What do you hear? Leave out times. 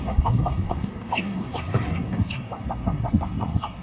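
Chickens, Rhode Island Red hens, clucking in runs of short, evenly spaced notes.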